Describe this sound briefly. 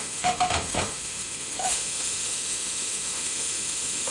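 Corn kernels and melted butter sizzling in a hot frying pan, a steady hiss.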